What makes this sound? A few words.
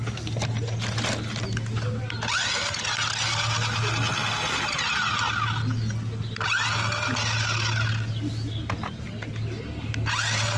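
RC car motor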